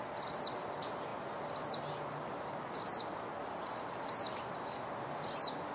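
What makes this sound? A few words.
bird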